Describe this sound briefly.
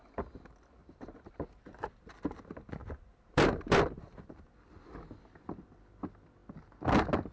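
Plastic glove box of a Suzuki Ertiga being handled and fitted back into the dashboard: a string of sharp plastic clicks and knocks.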